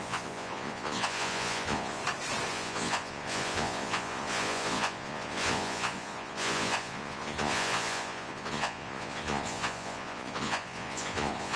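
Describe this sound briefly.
VFFS bag packing line running: a continuous busy clatter of knocks from its conveyors and pushing mechanisms.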